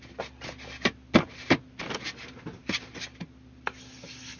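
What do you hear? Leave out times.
Hands mixing and squishing a wet flour, salt and water dough on a tray: irregular soft taps and rubbing.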